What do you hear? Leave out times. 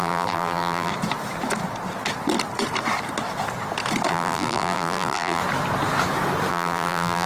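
A yellow plastic chair knocking and clacking in a brown bear's paws as it handles and lifts it.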